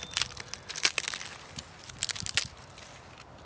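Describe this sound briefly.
Dry bark and dead wood crackling and crunching as pieces are broken and handled to make fire tinder.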